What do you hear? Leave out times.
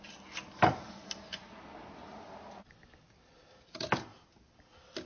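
Dried Gorilla Glue being scraped off a wooden drawer joint with a small metal tool. Metal scrapes and rubs on wood in short, irregular strokes, with occasional sharp clicks.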